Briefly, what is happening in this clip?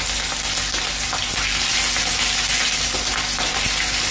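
Green chillies sizzling in hot oil with ginger-garlic paste in a steel kadhai, stirred with a wooden spatula, with many small ticks and scrapes over the sizzle.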